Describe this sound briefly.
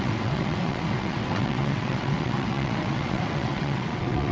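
Steady jet-engine and airflow noise heard inside the cabin of a Boeing 777-300ER moving on the ground, from its GE90 turbofans.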